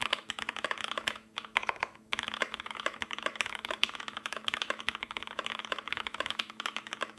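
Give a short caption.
Fast, continuous typing on a KBD75v3.1 mechanical keyboard with lubed Gateron Red Ink linear switches, an aluminium plate and GMK doubleshot ABS keycaps: a dense stream of keystroke clacks, with a few brief pauses.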